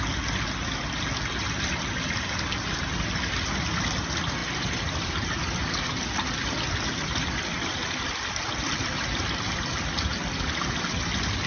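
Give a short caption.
Steady trickle of water running into a garden koi pond, with an uneven low rumble underneath.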